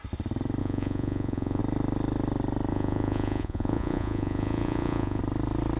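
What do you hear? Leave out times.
A few small clicks.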